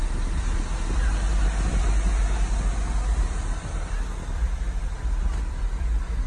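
Deep, loud bass from a truck's car audio subwoofers playing, heavy and steady, with a brief dip about three and a half seconds in.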